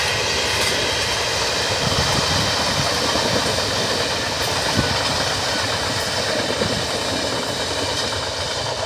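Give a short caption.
A locomotive-hauled Chu-Kuang express train rolling past on the track.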